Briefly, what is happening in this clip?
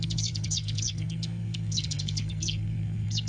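Bar-winged prinia (ciblek) singing.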